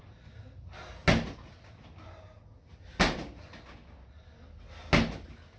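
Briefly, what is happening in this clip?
Kicks landing on a BOB freestanding mannequin punching bag.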